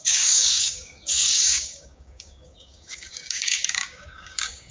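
Aerosol can of plastic-coating spray hissing in three short bursts, each about half a second. A few sharp clicks and light rattles follow in the second half.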